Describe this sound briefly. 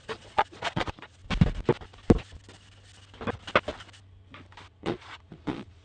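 Hand brush and dustpan sweeping dust off a workshop floor: irregular short brushing scrapes and knocks with pauses between them.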